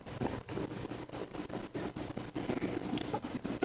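A cricket chirping steadily in the background, about four chirps a second, under faint crackle from the recorded phone line.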